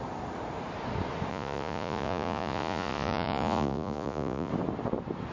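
Street traffic noise with wind buffeting the camcorder's microphone; the noise swells and then drops away sharply about three seconds in, as a vehicle passes close by.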